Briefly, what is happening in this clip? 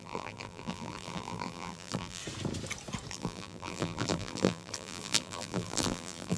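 Close-up chewing and mouth sounds of a person eating a mouthful of a roast beef sandwich, with many small irregular wet clicks and smacks.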